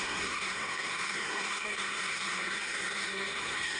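A pack of 85cc two-stroke motocross bikes at full throttle off the starting line, including the rider's own bike close by. Several engines are heard at once, their pitch rising and falling.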